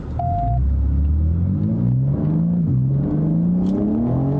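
BMW M4 Competition's twin-turbo straight-six accelerating hard through a newly fitted Remus sport exhaust, heard from inside the cabin. The engine note climbs, drops sharply at a gear change about three seconds in, then climbs again. It has a loud, rough sound.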